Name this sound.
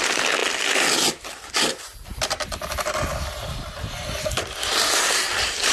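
snow shovel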